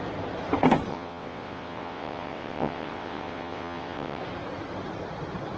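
Mountain stream rushing over rocks, a steady wash of water. A short cluster of knocks about a second in stands out as the loudest sound, with a lighter click near three seconds.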